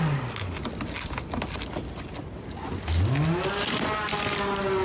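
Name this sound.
ratchet wrench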